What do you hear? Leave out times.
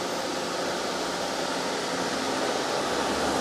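Street traffic: cars and SUVs running and passing on a busy multi-lane road. The noise is steady.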